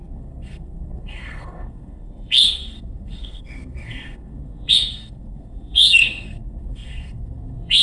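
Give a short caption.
Red-whiskered bulbul singing.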